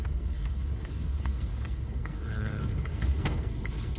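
Inside the cabin of a moving van, a steady low rumble of engine and road noise, with faint regular ticking about two to three times a second.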